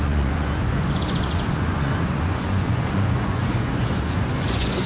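Outdoor ambience of small birds chirping over a low steady rumble, with a quick high trill about a second in and a few high chirps near the end.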